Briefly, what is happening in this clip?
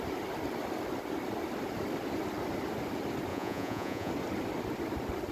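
Steady rushing of the Ganga's glacial meltwater torrent pouring out from the glacier snout.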